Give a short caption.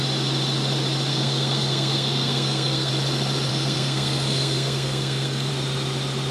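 Steady in-cabin drone of a light piston-engined helicopter in cruise.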